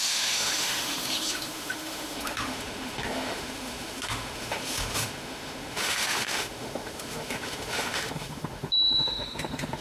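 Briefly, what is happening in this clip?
Cooking on an induction cooktop.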